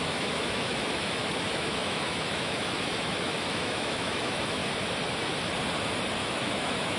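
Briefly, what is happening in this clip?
Floodwater rushing through the open spillway gates of a dam, a steady dense rush of noise.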